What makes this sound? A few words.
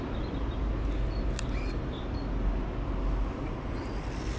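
ambient noise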